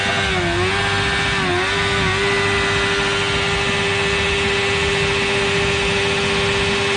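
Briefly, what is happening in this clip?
Sport motorcycle engine held at high revs during a burnout, the rear tyre spinning on the paving.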